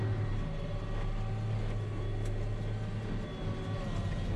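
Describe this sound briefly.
Tractor engine running steadily under load, heard from inside the cab while it pulls a baler.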